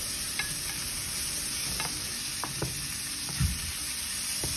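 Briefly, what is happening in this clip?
Sliced peppers, carrot and onion sizzling steadily in hot curried oil in a nonstick frying pan as a spoon stirs them, with occasional soft knocks of the spoon against the pan.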